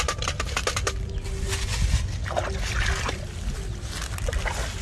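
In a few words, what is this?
water splashing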